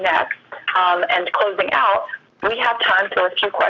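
Speech: a person talking over a telephone-quality conference line, the voice thin, with no highs, and broken by short pauses.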